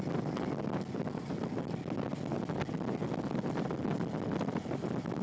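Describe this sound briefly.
Heavy wind buffeting over the microphone of a moving motorcycle, a loud, steady rushing with constant flutter, with the ride's engine and road noise blended underneath.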